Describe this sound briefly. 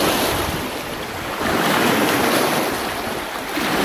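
Choppy lake waves washing and splashing over shoreline boulders.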